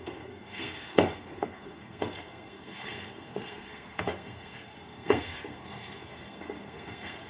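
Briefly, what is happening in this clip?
Chapati dough being kneaded by hand in a plastic bowl.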